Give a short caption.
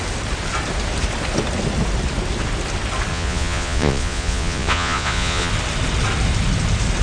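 Rain falling with a deep steady rumble beneath it and scattered sharp drop ticks.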